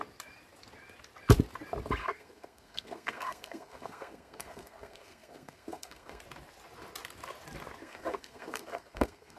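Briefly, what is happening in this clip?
Irregular knocks and handling noises, with chickens clucking faintly now and then.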